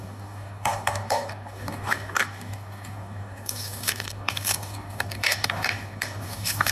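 Plastic clay mold clicking and crinkling as it is handled and soft modelling clay is peeled out of it: a string of sharp, uneven clicks and crackles.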